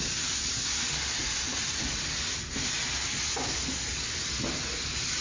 Sound effects > Objects / House appliances
MACHAppl-Samsung Galaxy Smartphone, MCU Wagner SteamCleaner, Cleaning Floor Nicholas Judy TDC
A Wagner SteamCleaner cleaning the floor.